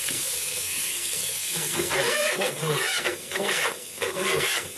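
Water running from a tap into a bathroom hand basin, a steady splashing hiss. From about two seconds in, a man's voice talks over it.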